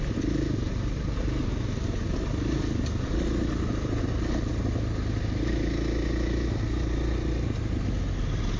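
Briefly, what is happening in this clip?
Off-road motorcycle engine running under way, its revs repeatedly rising and falling as the throttle is opened and closed.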